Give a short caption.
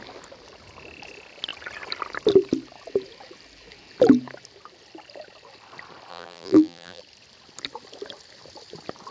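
Underwater hydrophone recording of a dense, irregular run of clicks and pops with a faint buzzing of several pitches at once, like drowning crickets, which the recordists believe is dolphins communicating.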